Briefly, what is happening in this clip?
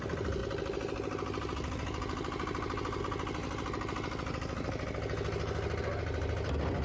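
Lombardini LDA 96 single-cylinder air-cooled diesel engine of a Goldoni Export 16 HP motocultor running steadily with an even knocking beat.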